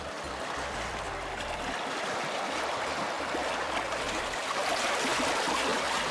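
Shallow sea water washing and sloshing over shoreline rocks, a steady splashing hiss that grows louder toward the end.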